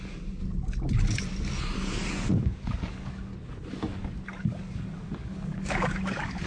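Boat motor running steadily at trolling speed, with a few sharp knocks (the loudest about two seconds in) and a burst of handling noise around five and a half seconds in as a walleye is put into the fish box.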